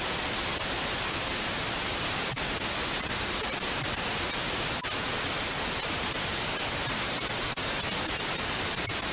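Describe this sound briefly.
Steady white noise: an even, unbroken hiss that is strongest in the treble.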